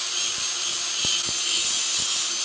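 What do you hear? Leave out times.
A few faint clicks.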